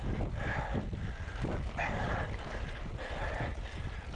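A mountain bike on a rough trail, heard from the rider's camera: wind buffets the microphone in a constant low rumble, and bursts of tyre and trail noise come back about once a second.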